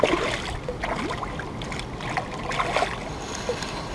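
Light splashing and sloshing of water as a small hooked fish is drawn along the surface on the line, with a few short irregular splashes.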